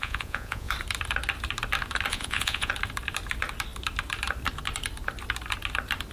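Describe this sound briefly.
Continuous fast typing on a stock Keychron Q4 60% mechanical keyboard with linear Gateron G Pro Red switches and double-shot PBT OSA keycaps: a dense, steady stream of key clacks.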